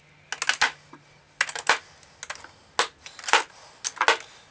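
Lipstick cases clicking and tapping against one another and the clear acrylic drawer dividers as they are handled and set into place: a series of irregular sharp clicks.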